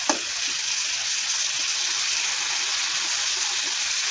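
Potatoes and chopped tomato sizzling in hot oil in a metal kadai, a steady hiss, while a metal spatula stirs them, tapping the pan sharply about a quarter second in and knocking lightly a few times after.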